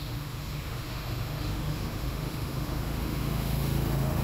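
Outdoor ambience: faint scattered bird chirps and insect sounds over a low rumble that grows louder toward the end.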